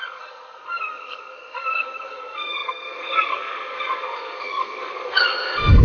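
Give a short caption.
A flock of birds calling: many short, overlapping calls that slide downward in pitch.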